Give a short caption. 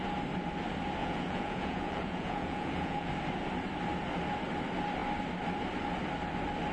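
Metro train accelerating.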